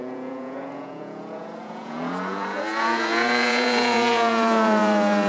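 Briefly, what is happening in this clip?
Engine and propeller of an Extra 300 radio-controlled aerobatic model plane in flight.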